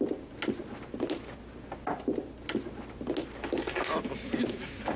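Footsteps on a hard wooden floor, a string of irregular light steps and knocks, with one sharper clack about four seconds in.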